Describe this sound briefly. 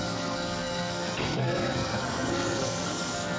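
40 kJ CNC fully hydraulic die forging hammer running under test.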